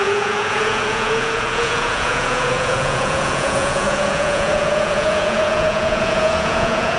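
Sapporo subway train accelerating out of a station, the whine of its traction motors rising steadily in pitch over the rumble of its rubber-tyred running gear.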